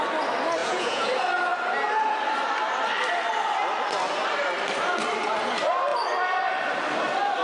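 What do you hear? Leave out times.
Futsal play on a hard indoor court: the ball thudding off feet and the floor now and then, over the steady chatter and shouts of a crowd of spectators and players, echoing in a large hall.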